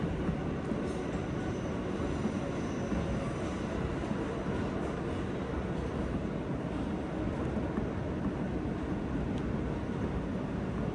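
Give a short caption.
New York City subway train running through a tunnel, heard from inside the car: a steady rumble of wheels on rail.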